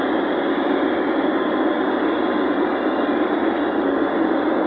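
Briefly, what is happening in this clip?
Steady road and engine noise of a moving vehicle, an even rush with no distinct events.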